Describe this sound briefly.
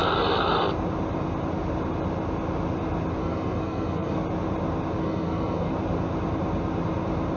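Steady drone of a truck's diesel engine and road noise, heard inside the cab.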